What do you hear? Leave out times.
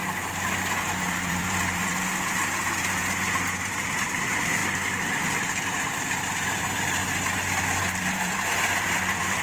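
Rice combine harvester's engine running steadily, a constant low hum.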